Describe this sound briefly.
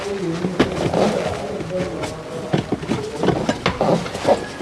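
A frameless carbon cabin air filter being worked by hand into its plastic housing: irregular rustling and scraping of the pleated filter against plastic, with many small clicks and knocks.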